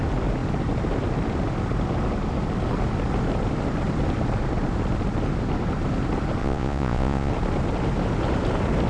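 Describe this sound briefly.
Steady rush of wind buffeting the microphone of a camera on a tandem hang glider's wing in flight, with no breaks.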